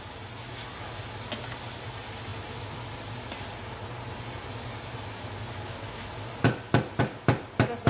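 Shredded cabbage and peppers sizzling gently in a stainless steel skillet while being stirred with a wooden spoon. Near the end, a quick run of about seven sharp knocks, roughly three or four a second, as the wooden spoon is tapped against the pan's rim.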